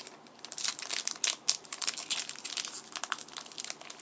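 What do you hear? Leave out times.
Pokémon booster pack's foil wrapper being torn open and crinkled.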